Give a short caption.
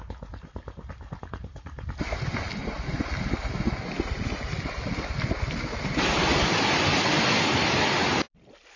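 Muddy water bubbling and gurgling up out of the ground through standing water.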